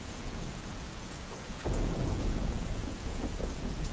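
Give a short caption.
Steady rain falling, with two low rolls of thunder.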